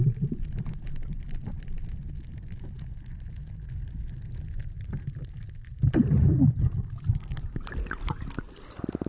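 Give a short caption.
Muffled underwater water noise picked up by a camera held below the surface: a low, uneven rushing and sloshing with scattered knocks against the camera.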